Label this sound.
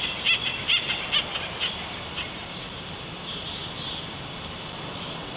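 bird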